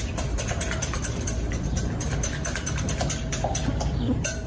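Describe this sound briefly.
Wire whisk beating eggs in a glass mixing bowl.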